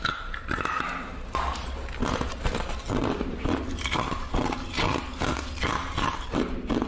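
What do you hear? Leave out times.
Hard ice being bitten and crunched close to a lapel microphone: a rapid, irregular run of crisp cracks and crackles as the pieces are chewed.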